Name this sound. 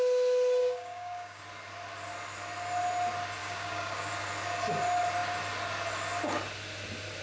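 laser welder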